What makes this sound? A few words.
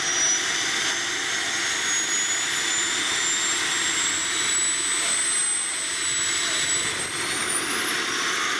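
jet turbine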